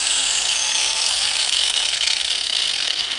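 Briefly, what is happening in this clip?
Einhell angle grinder fitted with a sanding disc, its motor whining at a steady pitch while the disc sands the cut end grain of a wooden shelf.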